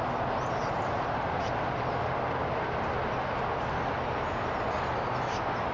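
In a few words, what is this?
outdoor ambience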